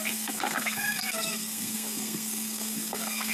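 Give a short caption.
Chopped onion, tomato, garlic and scallion sizzling in oil in a nonstick frying pan while they are stirred, with scattered clicks and scrapes of the utensil against the pan. A steady low hum runs underneath.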